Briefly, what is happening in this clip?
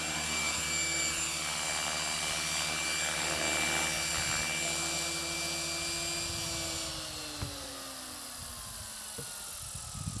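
GAUI Hurricane 425 radio-controlled helicopter flying, a steady whine of rotor and drivetrain that grows louder as it comes close.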